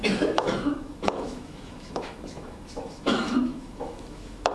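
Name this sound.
cough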